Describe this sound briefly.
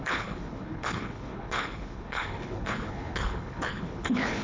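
A series of about a dozen short, ringing pings, each a light tap with a brief ring. They come faster and faster while slowly getting fainter, like something small bouncing to rest.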